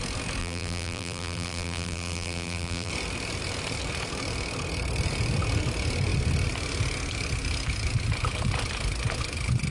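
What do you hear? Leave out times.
Bicycle riding on a concrete road: wind rumbling on the microphone over tyre noise, with a few small clicks and rattles from the bike.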